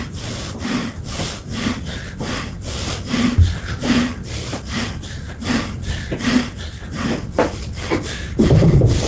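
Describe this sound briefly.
A man breathing hard and rhythmically in strong rasping breaths, recovering between exercise rounds.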